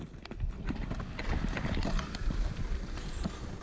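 A horse's hooves clip-clopping on a tarmac lane, irregular knocks over low wind rumble on a moving microphone.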